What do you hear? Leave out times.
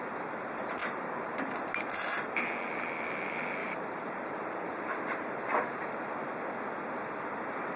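A small MOSFET-driven Tesla coil runs with a faint steady hiss.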